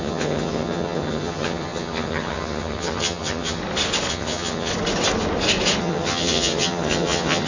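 A fine paintbrush dabbing and flicking on watercolour paper, putting in leaves: a run of faint, quick taps and scratches that come thicker from about two and a half seconds in.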